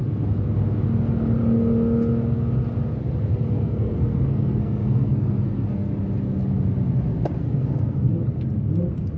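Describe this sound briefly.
Ford Fiesta engine heard from inside the cabin, accelerating hard at full throttle.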